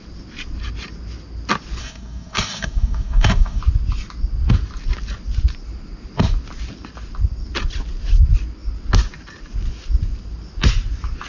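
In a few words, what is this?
hoe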